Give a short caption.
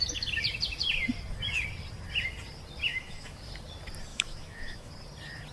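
Small birds chirping in quick repeated calls over a steady high whine and a low rumble.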